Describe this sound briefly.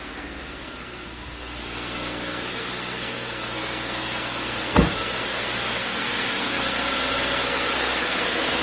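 2016 Subaru Crosstrek's 2.0-litre flat-four being started: the starter cranks briefly.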